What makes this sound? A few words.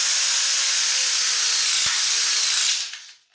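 press tool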